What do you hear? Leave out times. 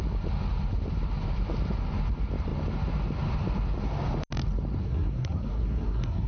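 Wind buffeting the microphone of a handlebar-mounted camera on a road bike riding at speed, a steady low rumble.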